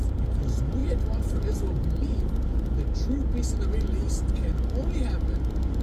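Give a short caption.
Steady low rumble of a car's road and engine noise heard from inside the cabin while cruising on a highway.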